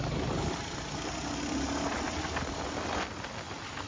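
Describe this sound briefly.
Royal Enfield motorcycle engine pulling away under a rider and carrying on through traffic.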